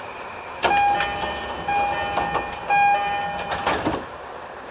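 A train horn sounded for about three seconds: one flat, steady pitch that swells louder three times, over the steady running noise of the electric train, with sharp clicks as it starts and stops.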